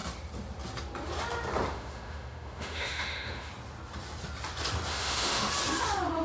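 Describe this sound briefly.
Unboxing a cardboard printer box.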